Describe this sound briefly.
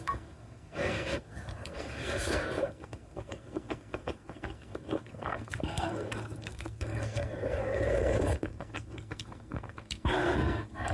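Close-miked mukbang eating: irregular wet chewing of mouthfuls of kimchi stew with pork belly, tofu, sujebi dough flakes and black rice. Wooden chopsticks and a spoon click against the stainless pan and the rice bowl now and then.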